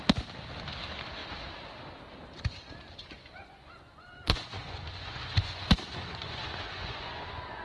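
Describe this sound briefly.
Aerial fireworks shells bursting.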